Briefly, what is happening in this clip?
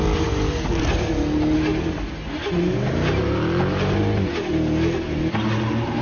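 Cars doing burnouts and donuts: engines revving up and down while spinning tyres squeal and hiss on the asphalt.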